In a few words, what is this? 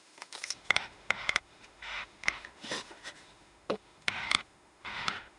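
hand saw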